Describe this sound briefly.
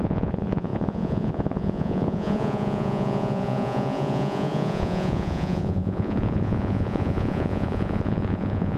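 Multirotor drone's electric motors and propellers heard from its onboard camera, a steady buzzing hum with wind rushing over the microphone.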